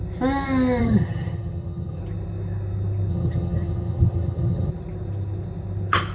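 A woman's breathy, appreciative "mmm" that falls in pitch, just after a sip of protein shake through a straw. A low steady hum runs underneath, with a short dull thump about four seconds in and a sharp click near the end.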